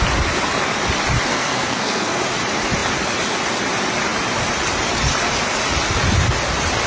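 Heavy rain pouring steadily, a dense even hiss, with a few short low thumps.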